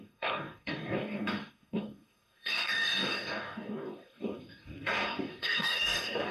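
Steel tyre levers knocking and clanking against a motorcycle wheel rim and the concrete floor while the tyre is being pried off the rim: a few short knocks, then about three sharp clanks that ring on briefly.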